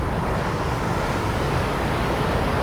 濱海林蔭大道, 新屋區, Taoyuan City - High tide time
High tide time, Late night beach, Sound of the waves, Zoom H2n MS+XY